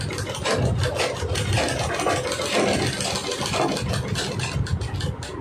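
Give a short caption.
Sandeep household sewing machine stitching a long seam.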